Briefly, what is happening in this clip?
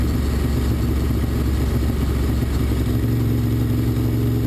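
A vehicle engine running under steady load.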